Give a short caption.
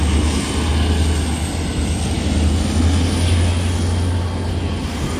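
EMD diesel-electric freight locomotive running under load with a deep steady drone and a thin high whine above it, as its train of well cars rolls past.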